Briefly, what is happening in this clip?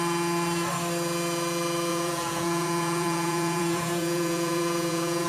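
CNC router spindle running with a steady whine while its small end mill cuts a white plastic sheet.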